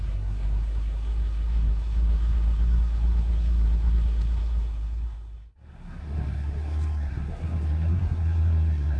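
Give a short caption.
A car driving.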